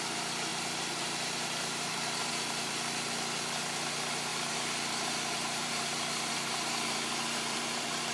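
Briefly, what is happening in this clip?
TimberKing 1600 portable bandsaw sawmill running.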